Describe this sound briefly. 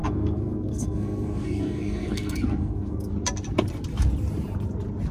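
Boat engine running steadily with a low hum, with a few sharp knocks scattered through it.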